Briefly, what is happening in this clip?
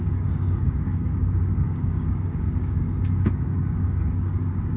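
Aircraft engines giving a steady, loud low rumble.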